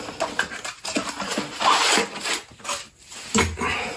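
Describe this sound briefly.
Hands handling a spare conveyor-dryer heating element: scattered soft rustles and light clicks.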